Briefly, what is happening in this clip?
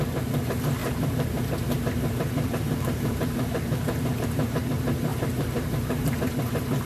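Kenmore top-loading washing machine running with sudsy water in its open tub, a steady low mechanical hum that holds unchanged throughout.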